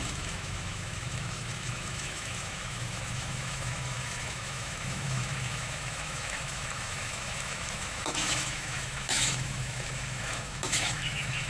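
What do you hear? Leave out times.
Chicken feet adobo frying and sizzling steadily in a wok in its reducing sauce. A metal spatula clinks and scrapes against the pan in scattered sharp strokes as the feet are stirred and turned.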